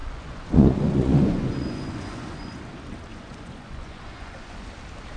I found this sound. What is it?
Soundscapes > Nature
Storm over the harbour pt.1
Soundscape recorded at the village of Santa Maria Salina on the island of Salina. Ominous clouds loom above and cover the island's volcanoes. Thunder and strong wind are the protagonists of the recording along with the crashing of the waves on the breakwater. Sounds of cars and motorbikes can also be heard in the distance. A few turtle doves in the distance. The wind is so strong that the windscreen is not enough to protect the capsules from creating bumbs and clips (removed from the recording with as conservative an editing as possible) Recorded date: 18/06/2025 at 14:19 with: Zoom H1n with windscreen. Processing: no processing
ambience, field-recording, freesound20, italy, nature, outdoor, sea, storm, summer, thunder, waves, wind